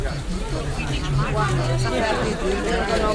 alassio, via giovanni batista, weekly market
fruits, meats and vegetable sellers on the weekly market
soundmap international: social ambiences/ listen to the people in & outdoor topographic field recordings
25 July 2009, 18:20